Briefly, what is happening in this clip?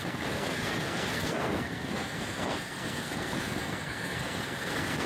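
Wind rushing and buffeting over the microphone of a moving Suzuki scooter, with the scooter's engine and tyre noise underneath.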